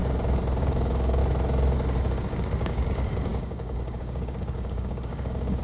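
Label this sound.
go-kart engine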